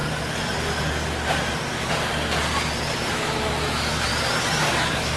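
High whine of an electric RC car's 21.5T brushless motor, rising and falling as it is driven round the track, over a steady hum and hiss of room noise.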